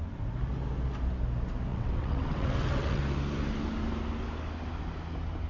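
A motor vehicle passing close by: a low engine hum with tyre and road noise that swells to a peak about two and a half seconds in, then fades.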